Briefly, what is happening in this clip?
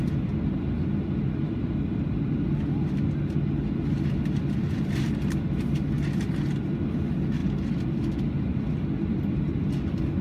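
Steady low cabin hum inside a Boeing 737-800 as it taxis, its CFM56-7B engines at idle.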